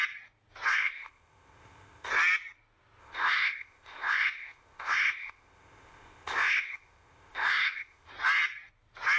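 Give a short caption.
Duck quacking over and over, in quick runs of two to four loud quacks with short pauses between.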